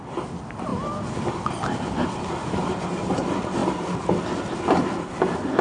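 A T-handle hex driver turning a bolt down into a metal mounting plate: faint scraping with a few light metallic clicks, more of them in the second half.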